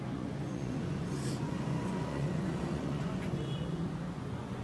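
Steady low rumble of street traffic with indistinct voices in the background, and a brief hiss about one and a half seconds in.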